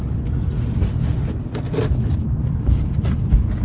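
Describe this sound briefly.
Soft fabric rustling and a few light taps and clicks as a dark cloth blind is pressed and tucked into a window frame by hand.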